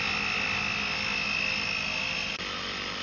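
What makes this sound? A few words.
tire inflator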